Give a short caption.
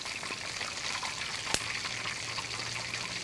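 Chicken wings deep-frying in a wok of hot oil: a steady sizzle full of small crackles.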